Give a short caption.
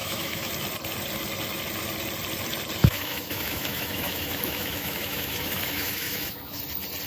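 Chicken livers and potatoes sizzling and simmering in a pan of sauce, a steady frying hiss. A metal spoon knocks against the pan a few times.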